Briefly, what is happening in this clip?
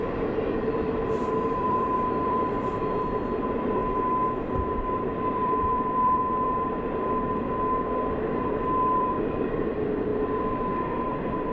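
Long double-stack container train rolling down a grade: a steady rumble of wheels on rail, with drawn-out whining tones over it that shift in pitch.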